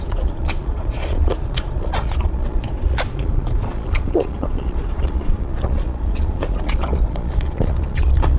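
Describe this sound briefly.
Close-miked eating: chewing and biting of crispy fried food, with irregular sharp crunches and clicks scattered throughout over a steady low hum.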